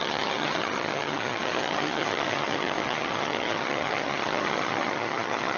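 Fast-flowing, shallow river rushing over stones, a steady unbroken noise of moving water.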